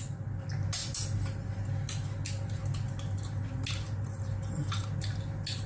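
Several short, wet mouth smacks and sucks as sauce-covered fingers are licked clean, over a steady low hum.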